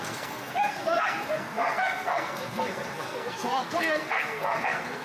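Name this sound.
dog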